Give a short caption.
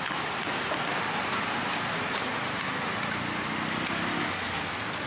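Cooking oil sizzling steadily at a street stall where bananas are fried. A few light wooden clicks come from a hinged board pressing peeled bananas flat.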